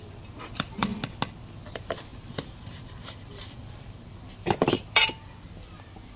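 Metal spoons and stainless steel bowls clinking as they are handled: scattered light clinks, a quick cluster just before four and a half seconds in, then the loudest sharp clink with a brief metallic ring.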